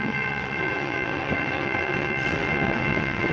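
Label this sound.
crossing bell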